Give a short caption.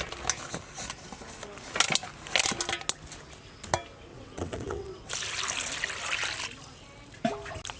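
Dead bats handled and dropped into a metal basin, with scattered soft knocks and rustles.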